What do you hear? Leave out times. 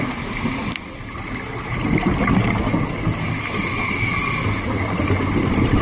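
Scuba diver breathing through a regulator underwater.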